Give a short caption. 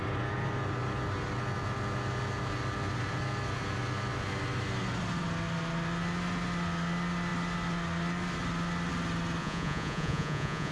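1974 Arctic Cat Cheetah 340's Kawasaki two-stroke engine running under way through snow.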